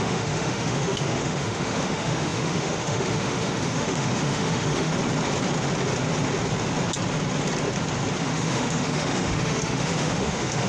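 Steady rushing noise inside a car cabin, with a couple of faint clicks, the clearest a little past the middle.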